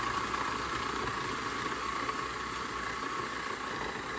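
Sunbeam electric food processor running steadily, its blade grinding raw wild hog meat into ground meat.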